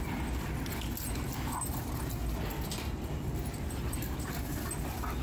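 Two dogs play-wrestling and chasing: faint scuffles and clicks over a steady low rumble, with one brief dog vocalisation about one and a half seconds in.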